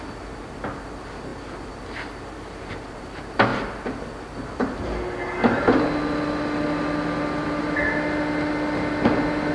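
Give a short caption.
Scattered knocks and clunks of a heavy rubber conveyor belt and its steel frame being handled and set into place.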